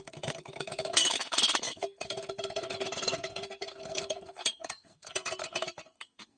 Pouring water from jug
drip, dripping, drop, drops, giessen, giesskanne, jug, kanne, liquid, por-out, pour, pouring, rain, raining, shower, splash, wasser, water, watering-can, wet